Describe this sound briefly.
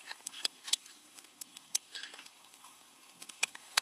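Wood campfire crackling and popping as the burning logs are poked and stirred with a stick, with rustling scrapes of shifting wood.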